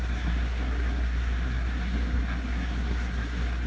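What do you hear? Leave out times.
Steady low mechanical rumble with a faint constant hum over it, as from an engine or machine running close by.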